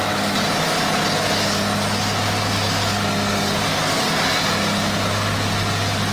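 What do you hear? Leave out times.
Claas Jaguar 980 forage harvester at work chopping corn, its twin six-cylinder Mercedes-Benz OM 460 LA engines running under load. A steady deep engine drone sits under a broad rushing noise.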